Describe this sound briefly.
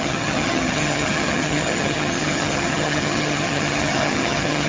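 Moored ships' diesel engines running, a steady drone with a constant hum over a low rumble.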